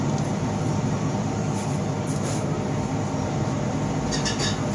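Steady low mechanical rumble, with a few faint crinkling clicks from handling the gauze dressing about one and a half seconds in and again near the end.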